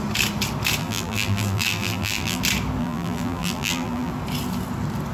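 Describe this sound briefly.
A hand spice grinder being twisted to grind salt and pepper.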